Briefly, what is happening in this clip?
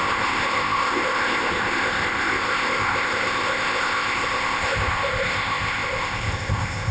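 Yamaha SuperJet stand-up jet ski's two-stroke engine running steadily at speed, with wind and water rushing past a helmet-mounted microphone.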